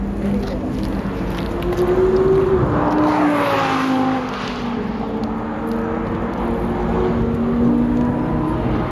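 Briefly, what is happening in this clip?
Audi car engines running close by on an autocross course.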